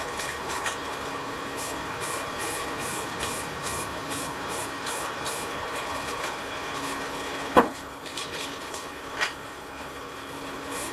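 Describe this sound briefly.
Aerosol spray paint cans being shaken.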